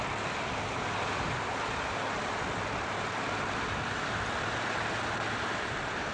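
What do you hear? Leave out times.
Engine of an open-chassis homemade vehicle running steadily as it drives, under a dense rushing noise.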